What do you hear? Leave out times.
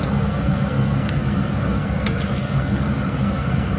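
Small whole fish deep-frying in hot oil, a steady sizzle under a constant low hum, with a few light clicks of wire tongs against the pan as the fish are turned.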